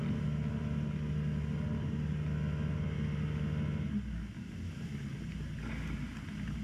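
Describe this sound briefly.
Motorboat engine running at a steady speed.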